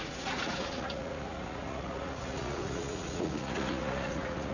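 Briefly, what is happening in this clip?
Komatsu PC230-11 hydraulic excavator working: its diesel engine runs steadily under load with a constant whine. Rock and gravel knock and scrape as the bucket swings back and digs into the stony slope.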